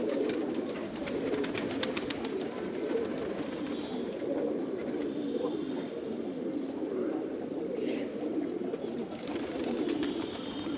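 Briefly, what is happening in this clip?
A loft full of domestic pigeons cooing continuously, many coos overlapping into one unbroken low sound, with scattered sharp clicks.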